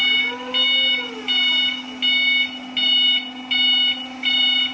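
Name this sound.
forklift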